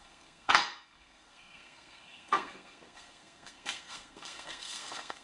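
Objects being lifted off a bandsaw's table and set down. A sharp knock comes about half a second in and two softer knocks follow, then a stretch of rustling like a bag being handled.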